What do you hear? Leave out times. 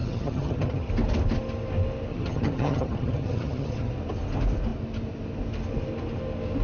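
Komatsu PC210 excavator's diesel engine running under load with a steady hydraulic whine, while the bucket digs in and pries a tree stump out of the ground. Scattered knocks and thuds come from the bucket working the stump and roots.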